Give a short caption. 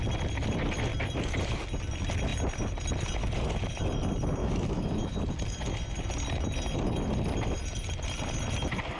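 Wind rushing over the microphone, with the crunch and rattle of a gravel bike on a bumpy dirt singletrack.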